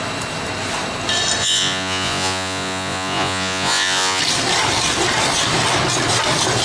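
Masala thinned with mutton stock sizzling and bubbling in an aluminium pot over a gas flame on full, with brief metallic clinks about a second in. From about three and a half seconds in, a spoon stirs and scrapes through it, and the sizzle grows louder.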